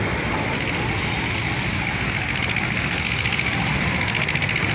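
Steady outdoor road-traffic noise with a hiss, getting a little louder about halfway through.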